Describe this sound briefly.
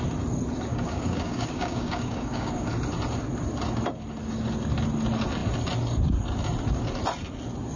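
AGR replacement steering box on a 1989 Jeep Cherokee XJ, steered to the right, making a steady crunching and gurgling noise under a low hum.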